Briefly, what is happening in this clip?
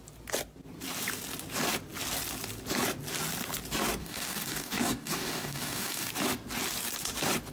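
Thick clay slime being stretched, torn apart and pressed by hand, giving irregular crackly tearing and many sharp little pops.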